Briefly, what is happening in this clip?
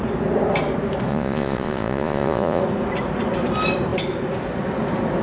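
Convoy of diesel locomotives led by a Class 56 moving slowly, their diesel engines running with a steady drone.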